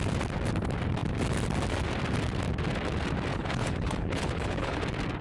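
Strong wind buffeting the phone's microphone: a loud, gusty rumble.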